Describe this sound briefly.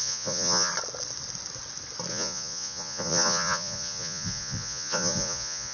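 Masala-coated potato fingers sizzling in a pan while a spatula stirs and scrapes them.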